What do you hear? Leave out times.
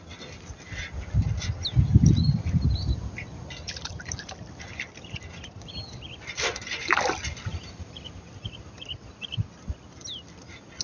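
Water splashing and dripping in small irregular bursts as a fishing net with fish is handled at the water's edge. There are scattered knocks.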